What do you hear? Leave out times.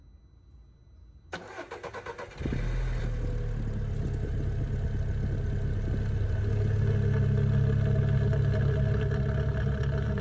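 Volkswagen four-cylinder car engine cold-started for the first time of the day, heard close up at the open oil-filler neck over the camshaft.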